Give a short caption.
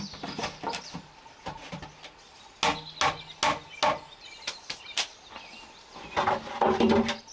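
Machete chopping into a hollow bamboo tube.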